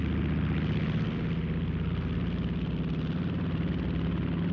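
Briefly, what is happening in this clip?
Piston engines of a twin-engine propeller bomber running steadily as it taxis, an even propeller drone with a hissing edge.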